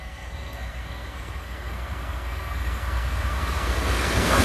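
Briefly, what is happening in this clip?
NS DD-AR double-deck electric passenger train passing over a level crossing.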